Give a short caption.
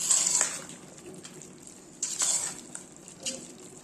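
Chickpea curry simmering in a stainless steel pot with faint bubbling pops.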